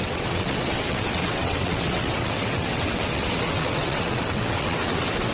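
Waterfall in flash flood, swollen with muddy runoff after a night of heavy rain, its water pouring over the rocks in a steady, unbroken rush.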